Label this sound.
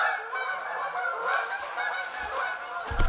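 goose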